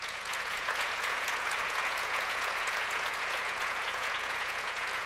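An audience applauding, a steady patter of many hands clapping.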